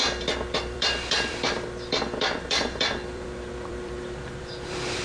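Steel clamp used as a makeshift hammer, striking steel in a quick even series of ringing metal-on-metal taps, about three to four a second, that stop about three seconds in.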